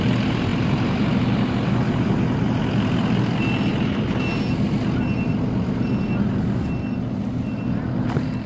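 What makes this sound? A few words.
skid loader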